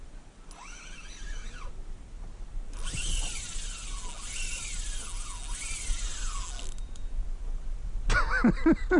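Spinning reel's drag buzzing as a large pike pulls line off against it: a short run about half a second in, then a longer run of about four seconds whose pitch keeps sweeping down as the fish surges.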